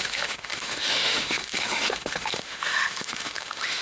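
Split firewood pieces knocking and clattering as they are picked from a pile and stacked onto a small kindling fire, with irregular clicks and rustling.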